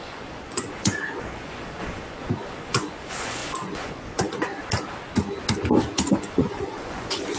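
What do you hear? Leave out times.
Typing on a computer keyboard.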